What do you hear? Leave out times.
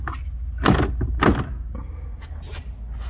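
Clicks, rattles and knocks of plastic dashboard trim and the glovebox lid being handled by hand in an Alfa Romeo 33's interior.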